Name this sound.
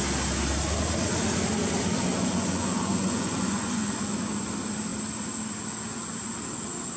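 engine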